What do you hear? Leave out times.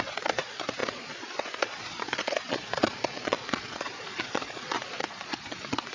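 Rain falling steadily, with many close drops tapping in quick, irregular succession.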